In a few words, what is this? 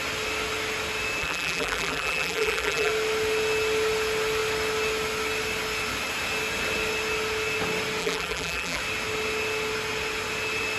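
hum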